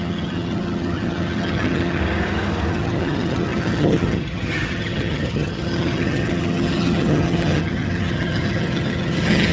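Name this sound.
diesel locomotive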